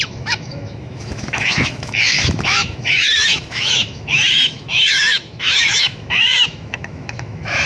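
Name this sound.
myna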